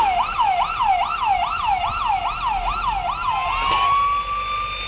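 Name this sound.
siren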